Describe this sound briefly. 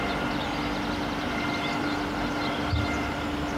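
Class 185 diesel multiple units' Cummins QSK19 engines giving a steady, even drone as the trains run past and approach.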